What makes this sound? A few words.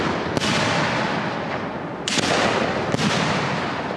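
fireworks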